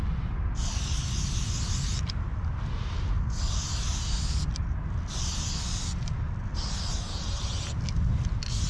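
Aerosol spray-paint can sprayed in a string of bursts about a second long each, with short breaks between, over a steady low rumble.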